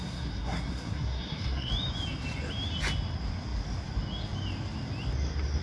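Short chirping bird calls, a few rising-and-falling notes in the middle, over outdoor ambience with a steady low rumble and a steady thin high-pitched hum.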